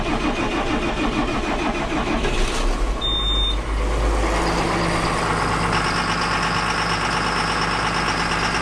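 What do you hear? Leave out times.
John Deere 7230 tractor's six-cylinder diesel idling just after a cold start, with the knocking clatter it has when cold.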